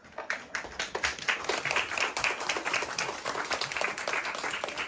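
A small audience of children and adults applauding, the clapping starting about half a second in and running on fast and uneven.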